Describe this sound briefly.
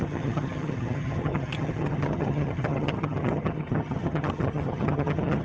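Wind buffeting the microphone from inside a moving vehicle, over the steady hum of its engine and road traffic.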